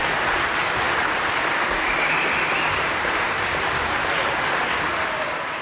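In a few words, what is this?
audience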